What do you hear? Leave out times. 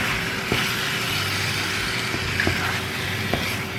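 Curry-seasoned chicken pieces sizzling in a nonstick frying pan as a spatula stirs them, with a handful of sharp clicks and scrapes of the spatula against the pan.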